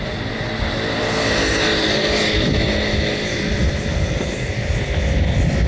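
A motor vehicle driving past on the street, its engine hum and tyre hiss swelling to a peak about one and a half seconds in and then fading, with irregular low thumps underneath.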